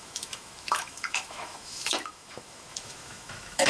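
Hands and a knife working raw pork spare ribs on a foil-lined tray, pulling the membrane off the bone side: scattered wet squishes and small clicks, with a louder crackle near the end.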